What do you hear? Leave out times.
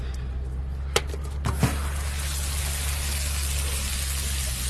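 Outdoor shower running, its water hissing and splashing over a man's head and body.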